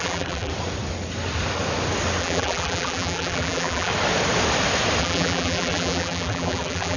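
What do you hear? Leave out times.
Small sea waves breaking and washing up a sandy beach.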